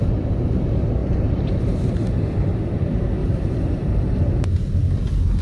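Steady low rumble of a car driving, heard from inside the cabin: engine and tyre noise on the road.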